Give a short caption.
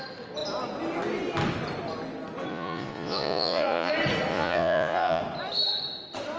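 A basketball bouncing on a gym floor amid many voices talking and calling out, the whole echoing in a large hall.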